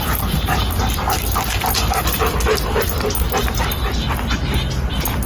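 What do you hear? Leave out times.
Dogs panting hard during rough play, with a few short whimpers.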